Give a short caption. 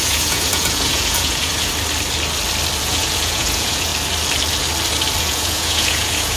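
Food frying in a hot pan: a steady sizzle.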